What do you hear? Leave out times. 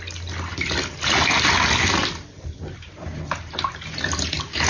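Water-soaked sponges without soap suds being squeezed by hand, each squeeze sending a gush of water splashing into a tub of water below.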